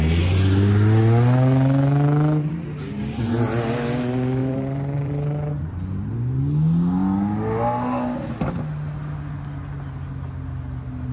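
Car engine accelerating hard, its pitch rising, dropping at a gear change and climbing again, then a third rising rev. A sharp crack comes about eight and a half seconds in, followed by a steady lower engine drone.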